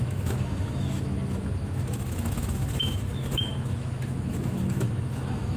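Caged kutilang emas (black-capped bulbul) giving two short, sharp high chirps about half a second apart, midway through, over faint clicks.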